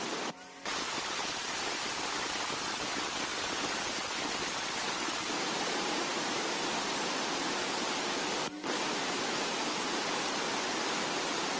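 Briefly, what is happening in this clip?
Electric angle grinder with an abrasive disc cutting grooves into a hard river-stone mortar, a loud steady grinding hiss.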